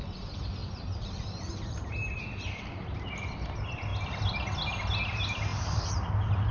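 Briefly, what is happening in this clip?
Small backyard songbirds singing and chirping, with repeated trilled phrases throughout over a steady low rumble.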